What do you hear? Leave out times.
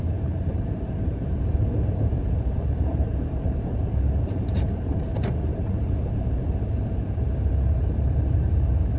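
Heavy diesel truck running while driving, a steady low rumble.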